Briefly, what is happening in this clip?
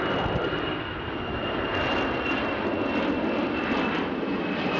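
Four-engine Ilyushin Il-76 jet flying low past, its D-30 turbofans giving a loud roar with a high whine that slowly falls in pitch.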